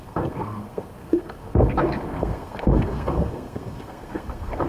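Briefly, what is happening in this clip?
Knocks and rustles of a fishing rod and baitcasting reel being worked aboard a kayak while jigging.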